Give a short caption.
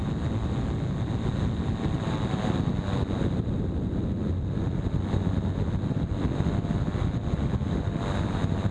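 Streak Shadow microlight's engine and pusher propeller running steadily in flight, heard from a camera on the aircraft, with heavy wind noise on the microphone.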